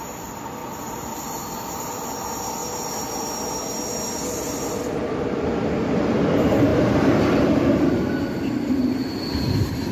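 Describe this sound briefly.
Locomotive-hauled passenger train pulling into the station.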